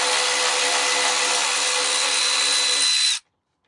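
Cordless electric ratchet running steadily as it spins out a skid-plate bolt, then stopping suddenly about three and a half seconds in.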